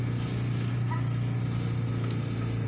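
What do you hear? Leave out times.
Car engine running steadily while driving, heard from inside the cabin as a low hum over faint road noise.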